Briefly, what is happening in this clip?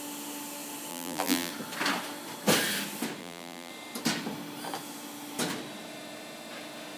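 PVC wall panel thermoforming machine working through a forming cycle.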